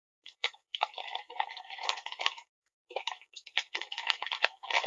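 Crinkling of a foil snack-chip bag being handled, in two crackly bursts, the second starting about three seconds in.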